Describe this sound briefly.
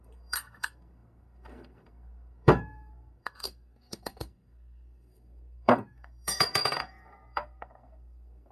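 Metal espresso tools being handled on the bench: a portafilter, dosing cup and ring clinking and knocking.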